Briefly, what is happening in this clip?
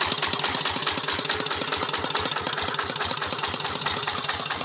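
Kubota RD110 DI-2T single-cylinder horizontal diesel engine with balancer, running steadily at low idle with an even, regular chug.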